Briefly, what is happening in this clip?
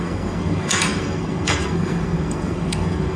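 Workshop power tool at work.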